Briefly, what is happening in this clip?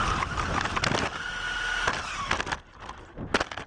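Traxxas 4x4 VXL RC trucks with brushless motors.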